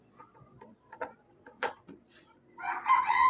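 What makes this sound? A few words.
rooster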